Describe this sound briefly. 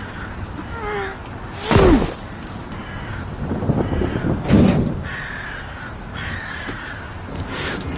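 Crows cawing repeatedly.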